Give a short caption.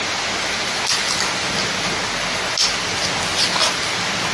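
Close-up eating sounds of a person chewing rice and fried pork belly with the lips and mouth.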